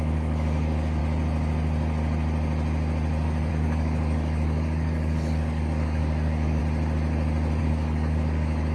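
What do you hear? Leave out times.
MB-trac tractor's diesel engine running steadily at one constant speed, driving the hydraulics of a trailer-mounted timber crane. A deep, unchanging hum.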